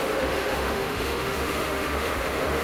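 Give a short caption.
Electric-motor-driven chaff cutter running steadily while green plant stems are fed into it and chopped, a continuous mechanical hum with a few steady tones.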